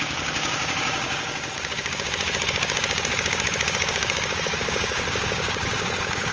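Fishing boat's inboard engine running steadily under way, with a fast, even knocking beat.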